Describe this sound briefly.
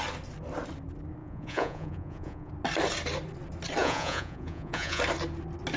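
Metal ladle stirring thick chicken-masala mixture in an aluminium pressure cooker, with irregular clinks and knocks against the pot's side.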